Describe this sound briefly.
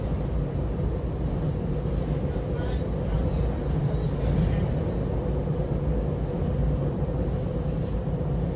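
SEPTA Regional Rail electric train running: a steady low rumble with a steady hum that does not change.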